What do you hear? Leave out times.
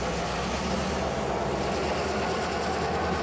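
GP38-3 diesel-electric locomotive running steadily as it hauls freight cars past.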